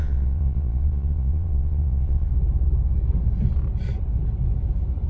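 Steady low rumble of a car heard from inside the cabin: engine and road noise while driving in city traffic.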